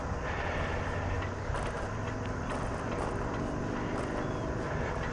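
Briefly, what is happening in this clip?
Wind buffeting the camera microphone over the steady hiss of road-bike tyres rolling on a concrete trestle deck, with faint ticks now and then as the wheels cross the deck's joints.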